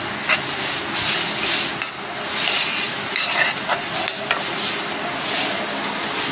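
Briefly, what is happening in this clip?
Metal ladle stirring a pot of simmering Thai green curry, scraping and clinking irregularly against the pot's side.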